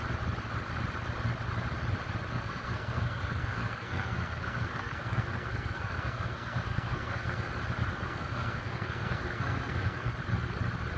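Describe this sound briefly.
150 cc motorcycle running steadily at highway cruising speed, about 100 km/h, its engine mixed with wind and road noise.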